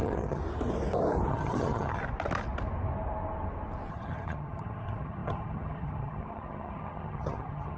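Skateboard on 92A wheels dropping in and rolling over rough concrete transition: a loud wheel rumble for about two and a half seconds, with sharp knocks of the board about a second in and again around two and a half seconds in. Afterwards steady highway traffic hum with a few light clicks.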